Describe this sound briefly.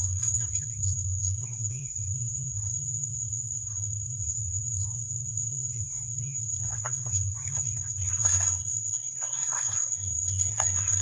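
Steady high-pitched insect drone over a low steady hum.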